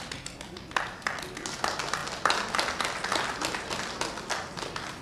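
Audience applauding: many hands clapping, starting a moment in, strongest midway and dying away near the end.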